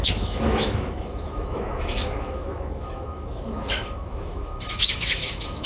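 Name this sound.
sparrow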